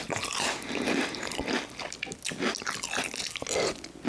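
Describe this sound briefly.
Close-miked chewing of a mouthful of spicy instant noodles and Hot Cheetos, with many irregular crisp crunches.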